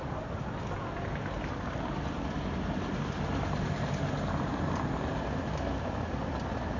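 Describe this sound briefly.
Street traffic: a vehicle rolls past on a cobbled road.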